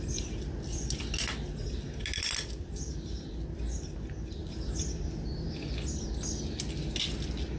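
Birds chirping in the background, broken by a sharp metallic click about one and a half seconds in, a short rattle just after, and a fainter click near the end.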